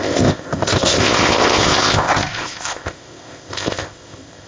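Plastic packaging rustling and crinkling as hands rummage through a bag of wrapped items, dying down after about two and a half seconds to a few faint clicks and knocks of handling.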